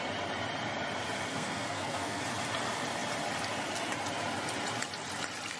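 Cod fillet coated in buttermilk and arrowroot sizzling in hot oil in a frying pan. The sizzle is steady, with sharp pops and crackles that come more often toward the end.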